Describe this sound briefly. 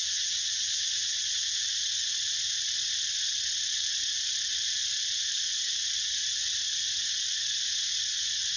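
Insect chorus making a steady, high-pitched drone.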